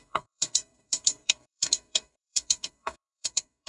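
Computer keyboard keystrokes: short sharp clicks in quick irregular runs of two or three, as line breaks are typed into a block of text.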